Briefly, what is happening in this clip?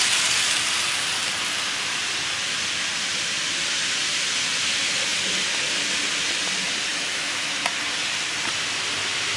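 N-gauge model trains running on the layout's track, giving a steady rushing rattle of small wheels on rails.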